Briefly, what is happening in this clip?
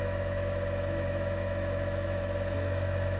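Portable electric piston air compressor running steadily with a constant hum, feeding a gravity-feed paint spray gun, with the hiss of air and paint from the gun on top.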